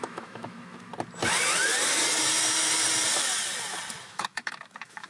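Cordless screwdriver running for about two and a half seconds to back out a screw: it spins up with a rising whine, then winds down and stops. A few sharp clicks follow just after.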